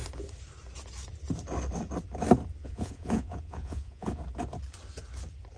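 Irregular rustling, scraping and light knocking of a gloved hand moving over the stacked stones of a stone-lined well and of the phone being handled, with one sharp knock about two and a half seconds in.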